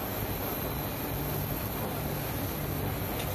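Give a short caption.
Steady running of an automatic ultrasonic cutlery cleaning and drying line: machine hum mixed with rushing, splashing water, and a thin, steady high-pitched whine.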